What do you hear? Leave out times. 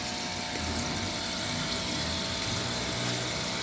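Aquarium equipment humming steadily with water bubbling in the tank.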